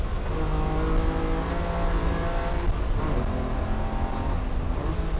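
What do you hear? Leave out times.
BMW M3 race car's engine at full throttle through the gears, heard onboard: the pitch climbs as it accelerates and drops sharply at each gear change, with lifts and braking between corners.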